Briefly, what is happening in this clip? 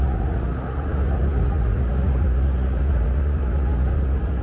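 Engine of a Saen Saep canal express boat running under way, a loud, steady low drone with a broad rush of noise over it.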